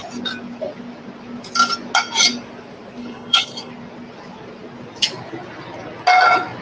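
Metal tongs clinking against a skillet as noodles are lifted out and plated: about five sharp, ringing clinks spread a second or so apart, over a faint steady hum.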